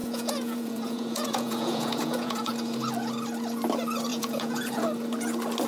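Metal hand tools clinking and scraping as a socket wrench is worked on a scooter engine, with a few sharp taps scattered through and a steady hum underneath.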